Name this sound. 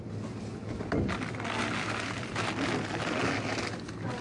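plastic bag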